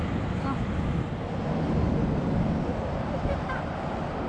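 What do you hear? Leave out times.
Steady outdoor city noise from high above the streets: a low rumble of traffic and wind, with indistinct voices of people nearby.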